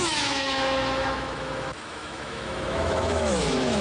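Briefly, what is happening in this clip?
Group C sports-prototype race cars at full speed on a straight. One car's engine grows louder as it approaches.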